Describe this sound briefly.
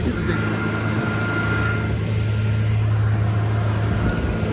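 Speedboat engine running steadily under way, with a rush of wind and water.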